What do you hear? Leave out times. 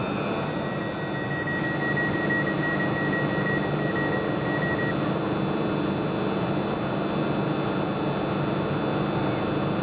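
A Pesa Elf 2 (22WEd) electric multiple unit pulls in along the platform and slows to a halt, with rolling noise and steady whining tones from its drive and brakes.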